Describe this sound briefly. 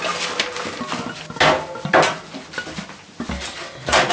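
Aviation tin snips cutting a thin steel engraving plate.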